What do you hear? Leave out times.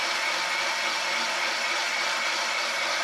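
A few light clicks and rattles of handling.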